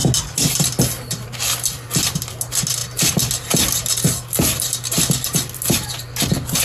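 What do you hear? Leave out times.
Chicken cubes being dredged by hand in flour and breadcrumbs in a stainless steel pot.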